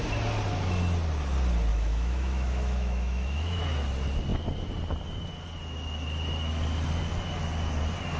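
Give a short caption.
Truck engine running under load on a mountain climb, its low hum stepping up and down in pitch as the revs change.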